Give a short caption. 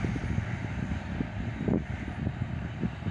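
Low, steady rumble of a long freight train's last cars rolling away down the track.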